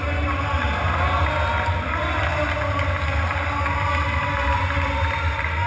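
Steady ambience of a large sports hall: a constant low rumble with indistinct voices murmuring in the background.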